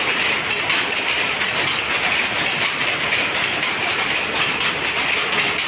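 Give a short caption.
Power loom running: a loud, steady mechanical clatter of rapid beats without a pause.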